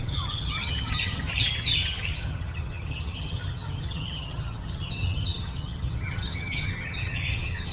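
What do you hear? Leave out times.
Several songbirds singing and calling at once, some in runs of fast repeated high notes, over a steady low background rumble.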